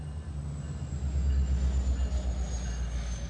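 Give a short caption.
Diesel-electric freight locomotives passing directly below.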